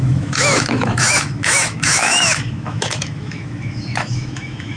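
Small power screwdriver driving the screws that fasten a projector into a motorcycle headlight housing: four short bursts about half a second in, each whining up and falling back in pitch. A few light clicks follow.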